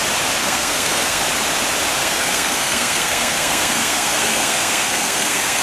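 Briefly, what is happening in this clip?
City fountains running: vertical and arcing water jets and overflow cascades splashing into their pools in a loud, even rush of water.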